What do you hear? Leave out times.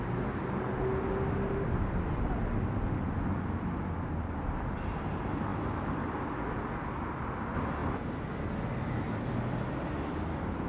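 City road traffic with cars driving past: engines running and tyre noise, the sound shifting abruptly a few times.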